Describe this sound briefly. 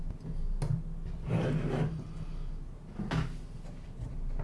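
Handling noise from a cassette deck mechanism as a new rubber drive belt is fitted: a few small clicks and knocks of plastic and metal parts.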